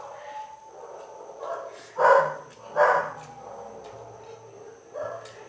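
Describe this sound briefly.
A dog barking repeatedly, about a dozen single barks at irregular intervals.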